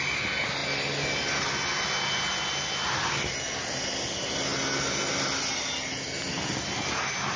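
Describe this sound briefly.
Miele vacuum cleaner running steadily while its floor head is pushed over a hard floor, sucking up scattered plant clippings, with the head rubbing along the floor.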